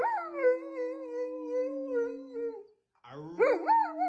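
A dog howling: two long howls, each sweeping up at the start and then held, the second beginning about three seconds in. A lower, steadier voice holds a note alongside each howl.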